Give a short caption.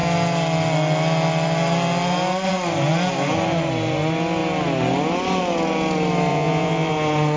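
Ported Stihl chainsaw running at full throttle while cutting through a thick log, with the engine note dipping briefly several times as the chain loads in the cut.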